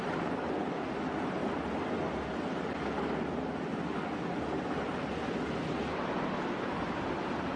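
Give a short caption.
Steady rushing noise of wind and churning sea along a ship's side during underway replenishment, with gusty wind buffeting the microphone.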